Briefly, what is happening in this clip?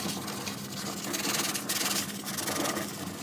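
Stovetop being scrubbed with detergent.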